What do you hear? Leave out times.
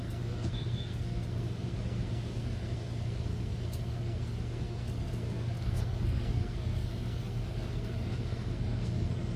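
Steady low mechanical hum and rumble, even throughout.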